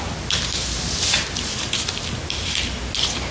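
A deck of cards being handled: a few faint, scattered clicks and rustles of cards, with no speech.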